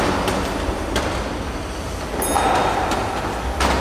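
Black metal folding chair dragged across a tiled floor: a continuous scraping rumble with a few knocks and a short squeak about halfway through.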